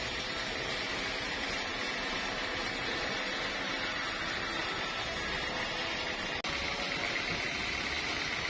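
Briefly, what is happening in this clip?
Band sawmill blade cutting lengthwise through a teak log: a steady, continuous high-pitched saw whine and hiss.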